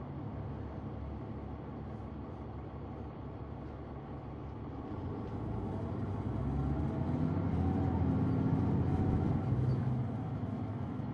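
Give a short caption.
The Caterpillar C9 ACERT diesel engine and ZF Ecomat transmission of a 2004 Neoplan AN459 articulated bus, heard from on board, running steadily with a whine.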